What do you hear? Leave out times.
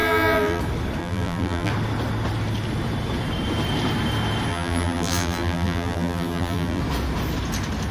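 Darjeeling Himalayan Railway narrow-gauge toy train running, a steady rumble of wheels and coach, while its horn sounds several times.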